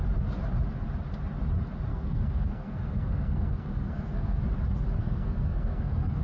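Steady low rumble of the heavy lifting machinery's engine as the steel footbridge span is lowered onto its abutment, mixed with wind buffeting the microphone.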